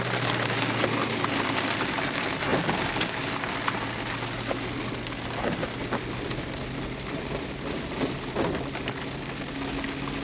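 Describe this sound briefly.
Steady rain falling on a Jeep, with its engine running as a low steady hum underneath as it drives a wet dirt road. Occasional sharp ticks of heavier drops or knocks come through the rain.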